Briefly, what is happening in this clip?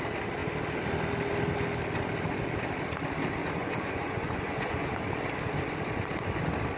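Motorbike riding at a steady speed on a paved road, heard from on the bike: steady engine noise mixed with an even rush of wind and tyres.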